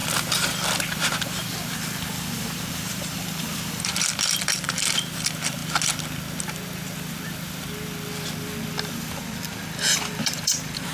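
Cooked snail shells clicking against one another, with foil crinkling, as snails are picked out of a foil packet by hand: a cluster of sharp clicks about four seconds in and another near the end, over a steady low hum.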